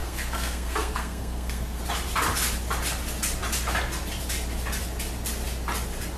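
Red Imp Wedge straight razor scraping through lathered beard stubble around the mouth and chin in short, irregular strokes, each a crisp rasp. The blade is one the owner feels needs a touch-up and may have a rolled edge.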